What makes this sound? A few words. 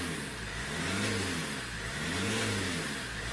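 diesel engine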